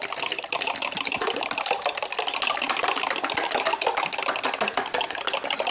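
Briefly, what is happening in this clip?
Raw eggs being beaten briskly in a glass measuring cup.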